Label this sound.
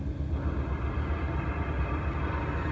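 steam locomotive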